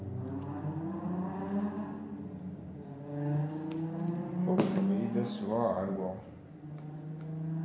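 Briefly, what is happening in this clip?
Metal parts of an antique arithmometer's carriage clicking and clacking as a screw is worked loose and the carriage freed.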